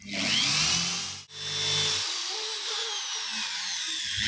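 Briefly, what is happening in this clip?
Corded electric drill running, its bit boring into the wooden frame rail.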